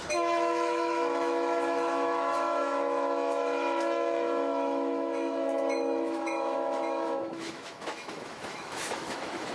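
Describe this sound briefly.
Diesel locomotive's multi-note air horn sounding four long blasts.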